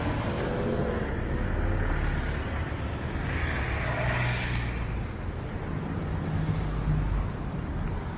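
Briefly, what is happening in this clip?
Street traffic: motor vehicles passing one after another over a steady low engine rumble.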